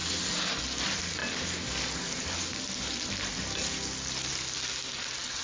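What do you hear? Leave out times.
Chunks of horse meat with carrot and onion frying in oil in a wide pot, sizzling steadily while a wooden spatula stirs them, with small scrapes and clicks of the spatula against the pot.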